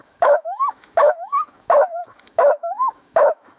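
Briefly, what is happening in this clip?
Hunting dog barking repeatedly at a den where quarry has gone to ground.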